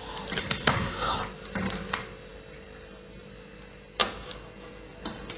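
Metal spatula scraping and clicking against the appam pan as a cooked egg appam is lifted out, with a cluster of clicks in the first two seconds, then a single clink about four seconds in and a few light clinks near the end as it is set on a plate.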